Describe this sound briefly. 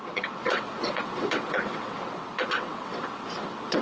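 Phillips screwdriver clicking and scraping against screws in a Jeep TJ's plastic lower dash panel as they are backed out and the panel is handled. It makes scattered sharp clicks and ticks that come in clusters.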